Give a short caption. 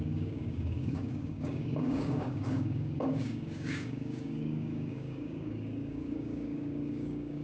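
A motor vehicle's engine running steadily.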